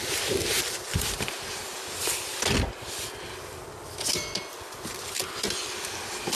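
Dodge Grand Caravan Stow 'n Go seat being folded into the floor by hand: a string of latch clicks and knocks, with one heavy thump about two and a half seconds in and several sharper clicks after it.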